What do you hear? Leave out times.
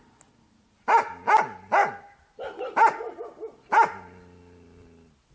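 A dog barking in short single barks.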